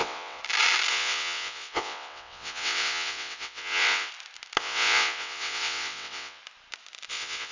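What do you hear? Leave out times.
Fireworks going off, with repeated sharp bangs and crackling.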